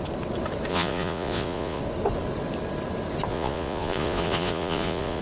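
Clicks and light knocks of a small screwdriver and a 3D-printed plastic pump housing being handled and pressed on a bench, the two loudest knocks about a second in and about four seconds in, over a steady background hum.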